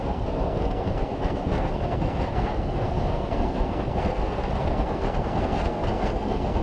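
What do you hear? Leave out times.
Honda CB600F Hornet's inline-four engine accelerating through the gears: its pitch climbs.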